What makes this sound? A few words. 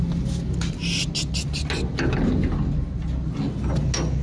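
kitten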